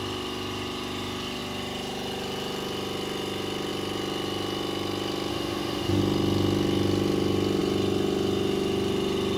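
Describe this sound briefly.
Electric vacuum pump running steadily with a pulsing hum, pulling vacuum on a bag over a fibreglass layup.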